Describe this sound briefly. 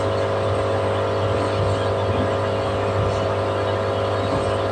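A steady low hum, like electrical mains hum, at an even level.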